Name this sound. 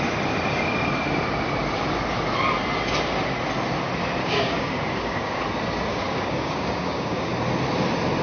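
truck engine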